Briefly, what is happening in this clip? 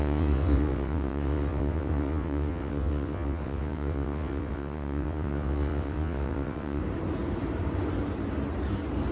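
MTR M-train electric multiple unit running through a tunnel, heard from inside the carriage: a steady rumble of wheels and running gear.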